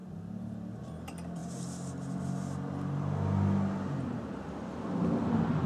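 A low engine hum that swells twice. A few light metal clinks sound about one and a half seconds in, from hands handling the lantern's burner parts.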